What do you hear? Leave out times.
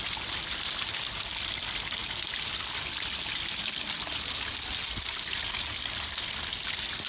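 Garden fountain shaped as an elephant statue, water spouting from its raised trunk and splashing back down over the statue and onto the pebbles beneath: a steady hiss of falling water with fine crackling splashes.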